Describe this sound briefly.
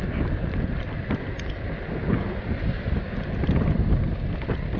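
Wind buffeting the microphone over a continuous rolling rumble, with a few sharp clicks scattered through.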